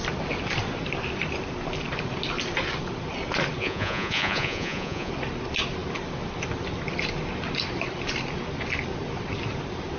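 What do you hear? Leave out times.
Two people chewing and tearing apart rotisserie chicken by hand, with scattered short, sharp mouth smacks and clicks over a steady low background hum.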